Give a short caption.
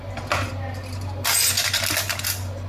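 A plastic steamer basket clicking and knocking as it is set into an electric cooker pot.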